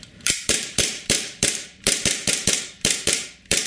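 WE G18C Gen4 gas blowback airsoft pistol fired on green gas with no BBs, in semi-auto, the slide blowing back on every shot. About a dozen sharp shots come in quick, uneven succession, a few a second, from about half a second in.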